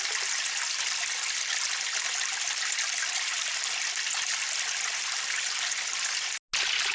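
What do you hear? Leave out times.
Shallow water trickling over pebbles in a small garden stream, a steady hiss of running water.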